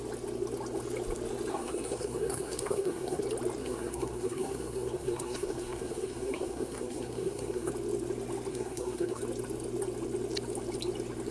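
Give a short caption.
Steady bubbling and gurgling of air rising through aquarium sponge filters' lift tubes, with small pops scattered through it and a faint low hum underneath.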